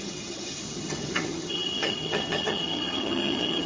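Banana stem and potato frying in a metal kadai while a spatula stirs them: steady sizzle with a few scrapes and taps of the spatula against the pan. A steady high tone runs through the second half.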